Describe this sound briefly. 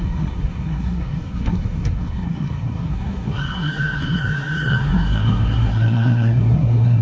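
Wind buffeting the microphone.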